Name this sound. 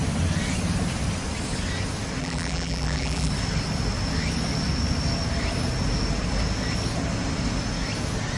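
insects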